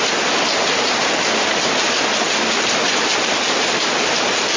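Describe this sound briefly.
Fingertips patting bubble wrap laid over a soap-soaked wool felt heart, faint quick soft pats with light plastic crinkle. This is the wet-felting stage, where gentle patting works the wet fibres into clinging together.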